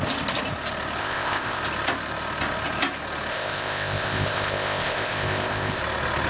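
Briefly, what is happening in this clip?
Case 930 Comfort King tractor engine idling.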